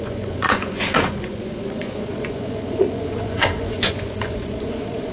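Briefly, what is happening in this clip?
A handful of sharp clicks and knocks.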